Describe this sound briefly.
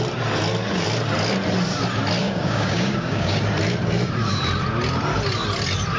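Chevette's swapped turbocharged VW AP 2.0 four-cylinder engine running hard under drifting.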